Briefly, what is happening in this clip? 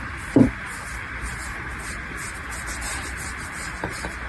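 Fingers scratching through a dog's curly neck fur: a faint soft rubbing.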